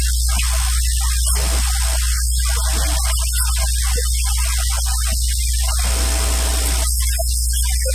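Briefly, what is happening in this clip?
Steady low electrical mains hum with a faint high hiss, unchanging throughout.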